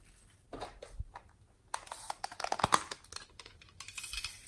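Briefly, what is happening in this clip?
Small plastic pots of glitter and sequins being handled: lids clicking open and shut, and glitter shaken and sprinkled out onto slime. The sound is a scatter of irregular crackling clicks and rattles.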